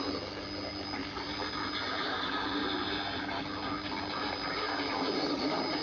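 Shortwave radio reception through a Panasonic radio-cassette's speaker: steady static and hiss with a few faint steady tones, the broadcast signal weak or faded under the noise.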